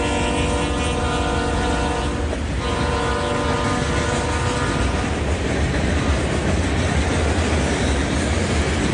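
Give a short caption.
BNSF freight locomotive's multi-chime horn sounding.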